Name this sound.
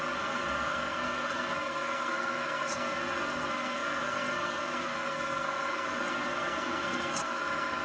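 milling machine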